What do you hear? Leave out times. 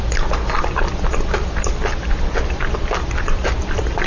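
Close-miked chewing of a large, thin-skinned spicy Korean dumpling (mandu), heard as many small mouth clicks and smacks throughout.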